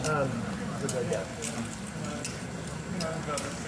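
Low outdoor background of faint voices, with about six short, sharp clicks scattered through it.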